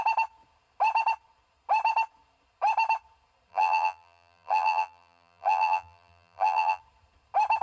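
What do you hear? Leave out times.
Barbet calls.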